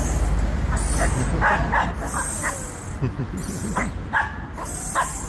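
Small dogs playing rough, giving a few short sharp yips and barks, about one and a half seconds in and again between three and a half and four and a half seconds in, over a steady low rumble.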